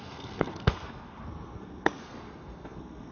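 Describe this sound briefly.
Fireworks display: aerial shells bursting in an irregular run of sharp bangs, sometimes several close together, each with a short echo.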